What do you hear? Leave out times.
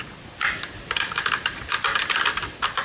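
Marvo Scorpion KG922 mechanical keyboard with red linear switches being typed on, noisier than expected.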